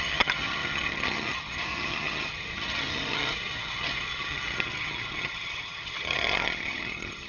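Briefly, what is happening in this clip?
2011 KTM 300 two-stroke dirt bike engine under way on a trail, revving up and falling back over and over.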